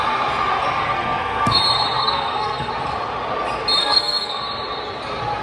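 Indoor volleyball game sound: a steady hubbub, a ball thud about one and a half seconds in, and two high, steady squeals of about a second each.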